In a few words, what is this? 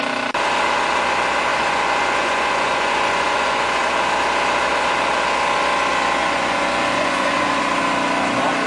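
film projector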